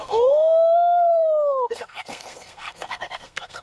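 A man's voice: one long high 'ooh' cry that rises and then falls, lasting about a second and a half, with quick huffing, panting breaths and mouth noises before and after it.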